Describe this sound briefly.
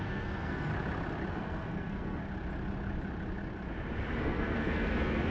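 Toyota Land Cruiser Troopy driving.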